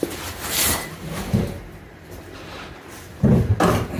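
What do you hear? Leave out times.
Scattered knocks and clunks of tools and exhaust parts being handled during exhaust removal.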